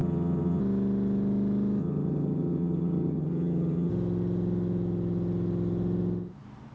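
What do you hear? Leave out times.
Supercharged 6.2-litre HEMI V8 of a Ram 1500 TRX pulling under throttle.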